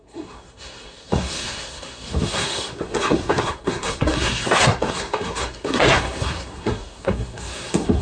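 Peel-and-stick wallpaper being unrolled and handled: rustling and crinkling with scattered clicks. It starts about a second in, with two louder crackles about four and a half and five and a half seconds in.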